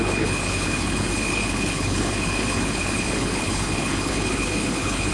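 Steady jet whine from a parked Airbus A320 airliner: one high, unchanging tone over a low, even rumble.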